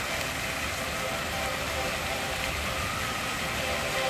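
Dancing fountain's water jets spraying into the pool: a steady rushing noise over a low rumble.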